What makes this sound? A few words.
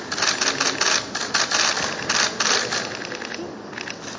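camera shutter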